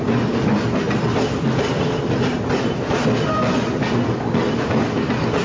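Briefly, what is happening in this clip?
Train of YZ22 passenger coaches rolling past behind a departing SY steam locomotive.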